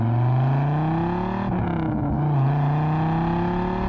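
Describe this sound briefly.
A car engine accelerating hard.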